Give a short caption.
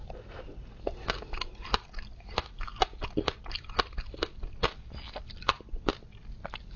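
Close-miked biting and chewing of a frozen slab of passion fruit ice with its seeds: a dense run of crisp crunches.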